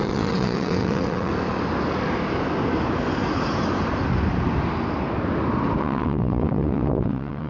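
Steady road traffic noise from cars and motorbikes passing on a busy road, a continuous rush of tyres and engines. Near the end come a few louder, short low bursts.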